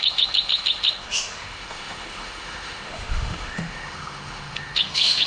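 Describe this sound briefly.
Rapid-fire 'tembakan' calls of small cici songbirds (ciblek, ciwah and cigun).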